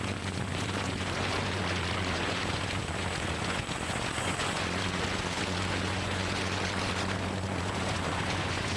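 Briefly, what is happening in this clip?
Multirotor drone's electric motors and propellers running in flight: a loud, steady hum.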